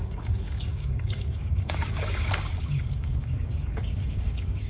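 Small splashes and dribbling water as small fish are let go by hand from a plastic bucket into a shallow pond, with two sharper splashes about two and two and a half seconds in. A steady low rumble runs underneath.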